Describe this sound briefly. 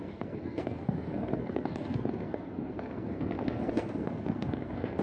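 Fireworks and firecrackers going off across a city: a steady mix of distant bangs and crackling, with many sharp pops.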